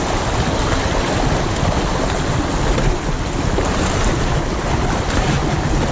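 Fast, shallow river rushing over stones, loud and close, with a steady low rumble under it.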